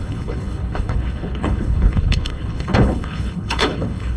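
Rear cargo doors of a Ford Transit van being opened by hand: latch clicks and knocks, the sharpest about three seconds in and another a little under a second later, over a steady low rumble.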